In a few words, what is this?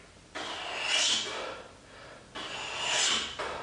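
breathing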